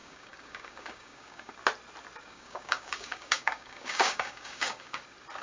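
Diecast car's cardboard-and-plastic blister package being handled and opened: scattered clicks and crinkles, a sharp click about one and a half seconds in, and a busier run of crackling and rustling in the second half.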